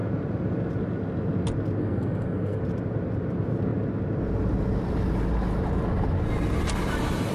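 Street traffic noise, with a passing vehicle's low rumble swelling about halfway through. There are a couple of sharp clicks, one early and one near the end.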